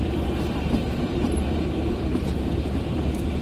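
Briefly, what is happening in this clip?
Kalka–Shimla narrow-gauge train running, a steady, even rumble.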